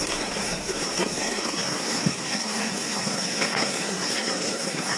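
Bike riding a wet, muddy forest trail: steady rushing noise of wind on the camera microphone and tyres rolling through mud and leaves, with a faint steady high whine and a few light rattles about three and a half seconds in.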